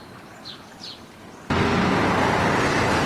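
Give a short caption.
A small bird gives a string of short, high chirps over quiet outdoor ambience.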